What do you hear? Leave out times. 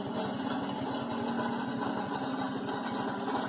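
A small engine running steadily with a fast, even pulse.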